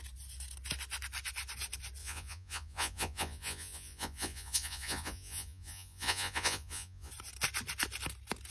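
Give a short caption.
Scissors cutting paper in many quick snips.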